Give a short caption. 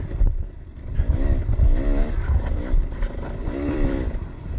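Off-road dirt bike engine revving hard through the gears, its pitch climbing and dropping again and again as the throttle is worked, over a steady rattle of the bike over rough ground.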